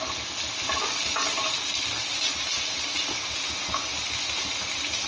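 Hot oil and ghee sizzling steadily in a steel pan as diced carrot is tipped in, with scattered light crackles and clicks.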